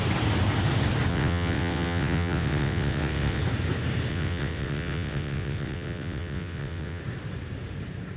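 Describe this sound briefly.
A pair of Class 66 diesel locomotives with their EMD two-stroke V12 engines, top-and-tailing a railhead treatment train of tank wagons, running past.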